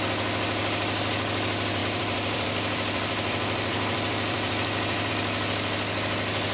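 Four-stroke single-cylinder diesel engine of a test rig running steadily, its rapid, even firing beat unchanged throughout.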